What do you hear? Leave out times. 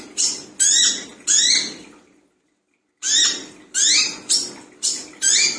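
Male brown-throated sunbird calling over and over.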